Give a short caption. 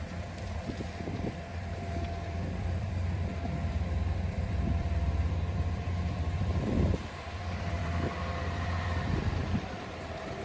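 A skid-steer loader's engine running steadily under load while its bucket scoops and crushes dry palm fronds and branches, with scattered cracking and snapping of wood.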